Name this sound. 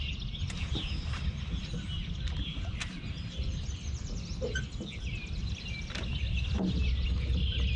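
birds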